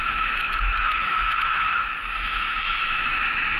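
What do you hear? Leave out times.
Skis gliding and scraping over groomed, packed snow in a continuous downhill run, a steady rushing hiss with wind passing the camera.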